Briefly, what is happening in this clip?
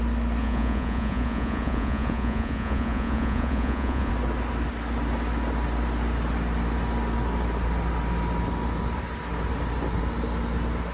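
A running engine: a loud, even low rumble with a constant hum, holding steady with no revving.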